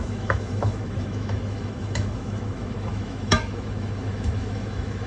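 Ground meat sizzling in a nonstick wok while a wooden slotted spatula stirs it, with a few light knocks of the spatula against the pan, the sharpest one a little after halfway. A steady low hum runs underneath.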